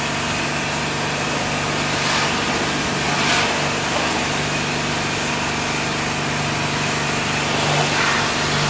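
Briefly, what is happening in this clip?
Pressure washer running with a steady motor hum while its high-pressure water jet hisses against a car's body, the spray swelling and fading as it moves.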